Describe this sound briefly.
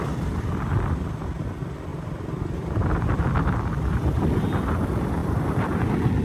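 Motorcycle engine running while riding along a road, with heavy wind rush on the microphone over a steady low engine hum.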